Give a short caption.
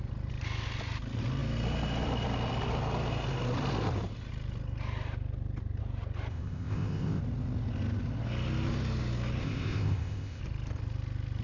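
1997 Polaris Sportsman 500 ATV engine (a four-stroke single) running under load while pushing a snow plow.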